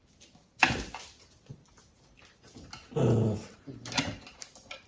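Small dog making short vocalisations: a sharp, loud yap about a second in, then a brief low growl-like sound about three seconds in, followed by another short sharp noise.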